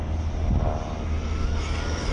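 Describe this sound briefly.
Wind rumbling on the microphone.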